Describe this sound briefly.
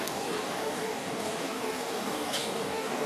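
Steady whirring hum of kitchen machinery, such as a fan or burner, with scattered sharp clicks and knocks of utensils and cookware.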